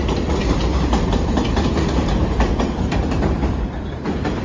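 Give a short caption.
New York City Subway R62A train on the 6 line running along an elevated steel structure.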